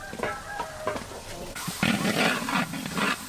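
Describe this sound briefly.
Metal ladle scraping and stirring spice paste and shallots frying in a large wok, with sizzling.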